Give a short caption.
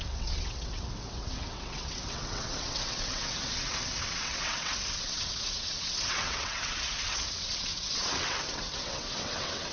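Water spraying from a hose in a steady hiss, washing down a surface.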